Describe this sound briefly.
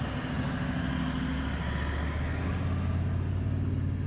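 Toyota Land Cruiser 76 engine running at low speed as the four-wheel drive climbs a steep dirt track, a steady low drone with tyre noise on gravel.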